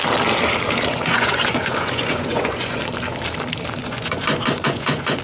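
A spoon stirring a wet, chunky mix of tomatoes, chickpeas, vegetables and ground beef in a Ninja Foodi's inner pot, over the steady sizzle of the pot cooking. Near the end comes a quick run of about eight sharp clicks, the spoon knocking against the pot.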